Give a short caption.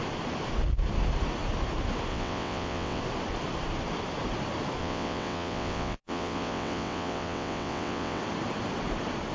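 Swollen floodwater rushing and splashing through a debris-choked metal grille: a loud, steady rush of water.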